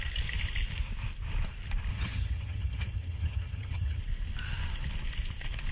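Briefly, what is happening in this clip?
Skis sliding and carving down groomed snow: a steady scraping hiss that swells and fades with each turn, over a low rumble of wind buffeting the microphone.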